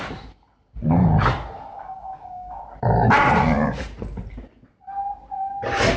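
Two dogs wrestling, growling and barking in four short outbursts, the loudest about halfway through.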